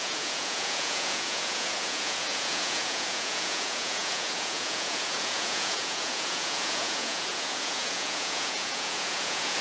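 Waterfall running steadily, an even rush of water with no breaks.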